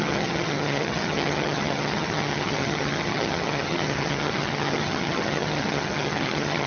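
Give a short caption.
Shallow mountain stream running steadily over rocks and small cascades: a gentle flow rather than a big fall of water.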